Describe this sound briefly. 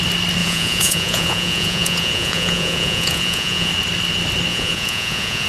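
Wood campfire crackling, with a few sharp pops.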